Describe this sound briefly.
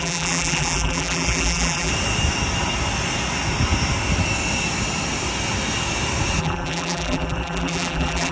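Steady jet aircraft noise from the parked Boeing VC-25A (Air Force One): an even rumble and rush with a high whine held on one pitch throughout.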